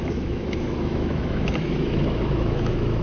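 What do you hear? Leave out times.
Motorcycle ridden over a rough road: a steady engine drone under road and wind noise, with scattered clicks and rattles.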